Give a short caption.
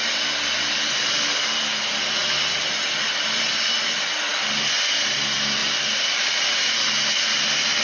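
Electric angle grinder with a sanding disc running steadily against a rough wooden plank, a constant high whine over the rasp of the disc on the wood.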